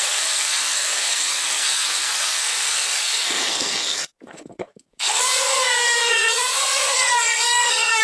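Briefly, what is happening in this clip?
Several short knocks and scrapes of wooden pieces being handled.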